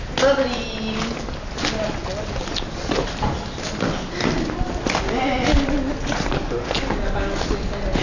Sound effects > Human sounds and actions
20250326 CaminataSonoraSantAndreu Humans Steps Complex
Urban Ambience Recording in collab with La Sagrera Institute, Barcelona, January 2025. Using a Zoom H-1 Recorder.